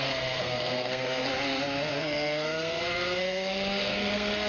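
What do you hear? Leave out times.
Rotax Max 125 cc two-stroke kart engine at race pace, heard onboard: its revs climb steadily along the straights and drop sharply off the throttle into the corners, several times over.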